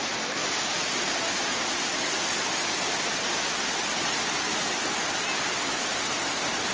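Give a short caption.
Waterfall and the rocky stream below it: a steady, even rush of falling and tumbling white water.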